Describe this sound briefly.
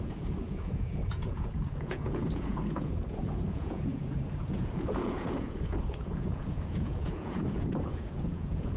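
Wind buffeting the microphone over open-sea water noise on a fishing boat's deck, with scattered clicks and knocks of gear being handled.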